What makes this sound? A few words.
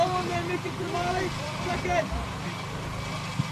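shouting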